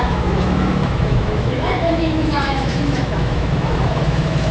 紅頭村, Ponso no Tao - A group of elderly chat
Small village, Next to the bus stop, A group of elderly chat dialogue, Traffic Sound
Zoom H2n MS +XY